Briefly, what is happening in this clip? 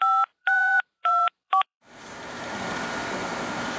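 Telephone keypad tones.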